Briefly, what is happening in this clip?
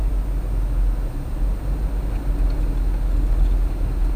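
Steady low rumble of a car being driven, engine and tyre noise heard from inside the cabin.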